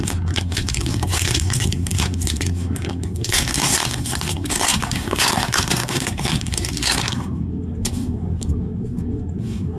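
Plastic wrapper of a 2016 Donruss baseball card pack being torn open and crinkled as the stack of cards is pulled out. The crackling is loudest about three and a half to five and a half seconds in, then dies down to a few soft clicks near the end.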